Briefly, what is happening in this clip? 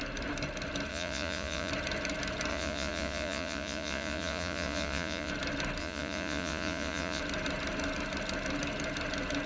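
Garden tractor's small engine idling steadily, heard close up, with an even pitch that holds throughout.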